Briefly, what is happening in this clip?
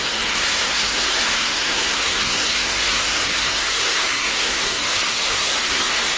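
Awosting Falls waterfall rushing steadily: an even, unbroken hiss of falling water, brightest in the high range.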